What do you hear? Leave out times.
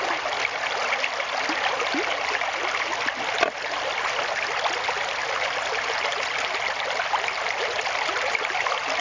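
Shallow stream rushing over rocks: a steady, even water hiss, with a faint knock or two.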